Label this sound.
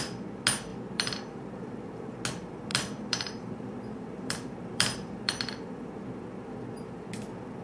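hammer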